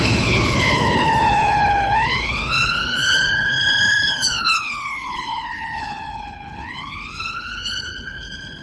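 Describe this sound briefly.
Emergency vehicle siren.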